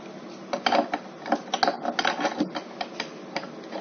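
Irregular sharp metal clicks and light scraping, several a second, as the steel feed screw of an electric meat grinder is pushed and turned into the metal grinder head to fit it.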